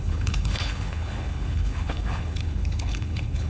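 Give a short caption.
Room tone with a steady low hum, broken by scattered faint clicks and rustles, like small movements of clothing and paper at a table.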